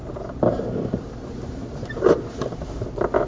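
Flathead screwdriver scraping and clicking against the plastic of a car tail-light housing as it is worked into the seam to pry the housing out. There are a few faint, separate scrapes and knocks, about half a second in and again in the second half.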